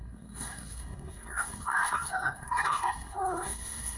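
A young child's high-pitched, wordless squealing and babbling, a string of quick rising and falling sounds starting about one and a half seconds in.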